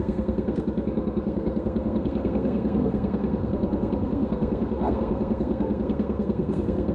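An engine idling steadily nearby, with an even, rapid beat of about ten pulses a second.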